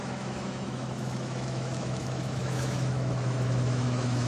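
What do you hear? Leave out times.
A boat's engine running steadily with a low hum, gradually growing louder as it draws closer.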